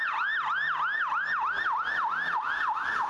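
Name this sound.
fire truck siren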